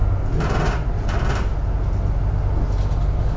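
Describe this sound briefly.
City bus heard from inside the cabin at the front, pulling away and driving: a steady low engine and drivetrain hum that swells and eases with the throttle, over road noise.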